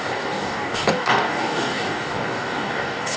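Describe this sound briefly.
Screwdriver prying and scraping at a cut-open steel muffler from a Honda EU2000i generator: a few scattered metallic clicks.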